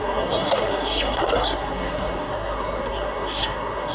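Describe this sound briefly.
Outdoor ambience with small birds chirping now and then, and a few sharp clicks.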